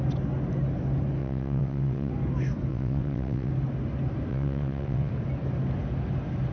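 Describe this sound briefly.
Boeing B-29 Superfortress's four Wright R-3350 radial engines, a steady low drone as the bomber comes in to land, swelling into a louder rumble as it rolls out close by. After a sudden cut, the engines run on steadily at a higher hum on the ground.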